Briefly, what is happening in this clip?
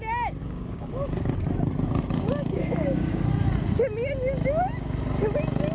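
Vehicle engines running in the lot under the overlapping chatter of a crowd of people.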